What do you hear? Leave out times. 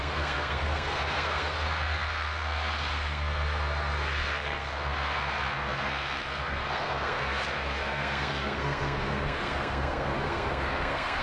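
CASA/IPTN CN-235-100's twin turboprop engines running as it taxies: a steady propeller drone of several pitched tones over turbine hiss.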